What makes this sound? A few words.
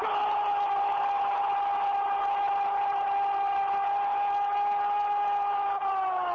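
commentator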